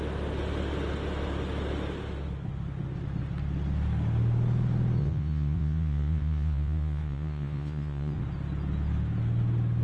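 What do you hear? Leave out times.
BMW M2 Competition's twin-turbo straight-six, fitted with TTE740 turbos and an Akrapovic Evolution exhaust with downpipes, running while parked, its exhaust note stepping up and down in pitch as it is revved.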